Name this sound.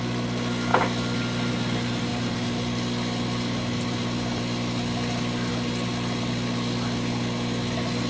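aquarium pump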